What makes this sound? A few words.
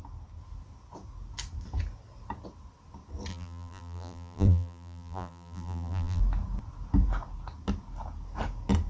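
slime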